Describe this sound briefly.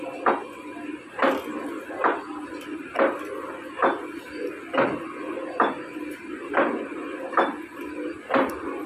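Large lathe running slowly with a big faceplate, boring through plates bolted to it.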